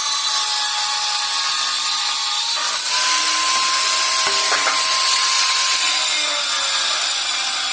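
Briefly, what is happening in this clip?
Bosch angle grinder with a cutting disc grinding through a ceramic tile to cut a notch: a loud, steady whining grind.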